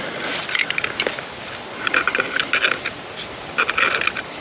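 Hand-turned auger being twisted into hard persimmon wood to bore a hole, creaking and clicking in short spells as each turn bites into the grain.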